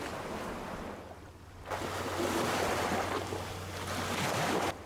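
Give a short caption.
Seawater splashing and surf as people move through shallow sea water: loud washes of noise that cut in and out abruptly.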